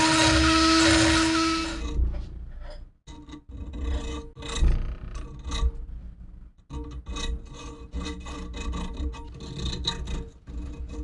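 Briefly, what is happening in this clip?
A handheld rotary tool with a small sanding drum runs at a steady whine while grinding rust off a steel bayonet.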